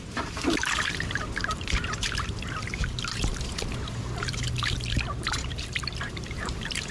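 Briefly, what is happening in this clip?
Water splashing, sloshing and dripping in a metal basin as hands wash and lift out pieces of raw catfish, in irregular bursts.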